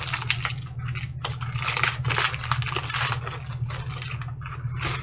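Foil wrapper of a Panini Prizm basketball card pack being torn open and crinkled by hand, in several irregular bursts.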